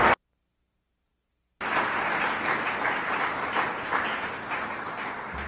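Audience applauding. The applause drops out to dead silence for about a second and a half, then comes back quieter and fades away, with a low thud just before the end.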